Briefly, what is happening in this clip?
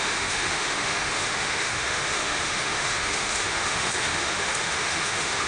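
Steady rain falling on a wet tiled roof terrace: an even hiss with faint, scattered ticks of drops.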